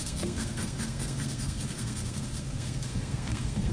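Graphite pencil shading lightly on drawing paper: faint, rapid back-and-forth scratching strokes that stop after about two and a half seconds, followed by a couple of soft knocks near the end.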